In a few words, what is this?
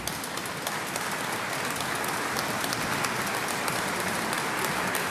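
applause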